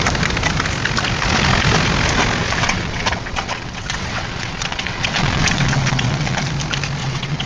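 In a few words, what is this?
bear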